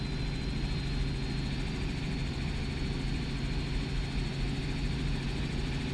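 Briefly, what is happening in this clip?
Steady cabin drone of a light helicopter in cruising flight: engine and rotor noise, with a faint high whine running over it.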